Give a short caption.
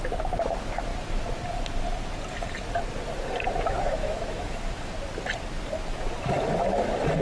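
Water gurgling and sloshing around a GoPro camera held underwater, muffled through its waterproof housing, with a few sharp knocks.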